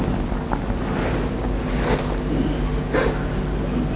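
Steady low hum from a microphone and sound-system recording, with a few faint, short, soft sounds about two and three seconds in.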